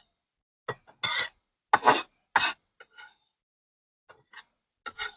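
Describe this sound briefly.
Chef's knife on a wooden cutting board while mincing garlic.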